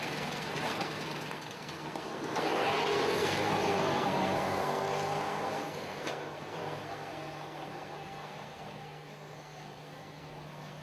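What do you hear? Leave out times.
Vehicle engine idling with a steady low hum.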